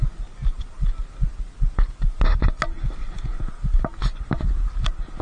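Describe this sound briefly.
Close handling noise on a body-worn action camera.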